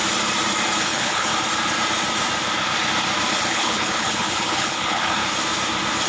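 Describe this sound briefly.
Band sawmill running steadily while its blade cuts lengthwise through a hard acacia log, a loud continuous machine drone with several steady tones.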